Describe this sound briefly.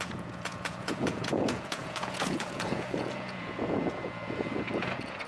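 Boots crunching and scrambling on loose rocks and gravel as a person runs and drops prone, with many irregular sharp clicks and a few heavier crunches.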